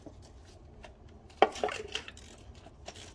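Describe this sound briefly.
Scattered clicks, taps and knocks of tools and parts being handled around the ignition coils and spark plug wells of a Nissan 3.5 V6 during a spark plug change.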